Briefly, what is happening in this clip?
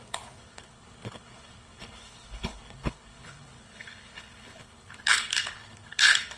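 Cardstock being handled and flipped on a cutting mat.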